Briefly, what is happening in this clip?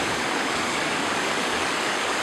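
Mountain stream cascading over boulders in small waterfalls: a loud, steady rush of white water.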